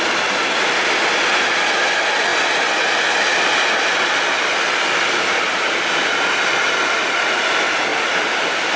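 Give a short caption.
Container freight train passing close by at speed: a steady loud rumble and rattle of wagon wheels on the rails, with faint steady whining tones mixed in.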